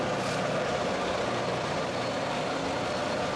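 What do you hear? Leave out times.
Iowa Interstate diesel freight locomotives running under power alongside, a steady heavy engine drone mixed with the road noise of the pacing car.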